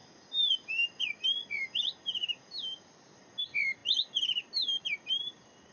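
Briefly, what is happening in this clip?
Oriental magpie-robin (kacer) singing.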